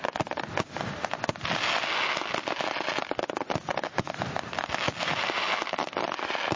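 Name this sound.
fireworks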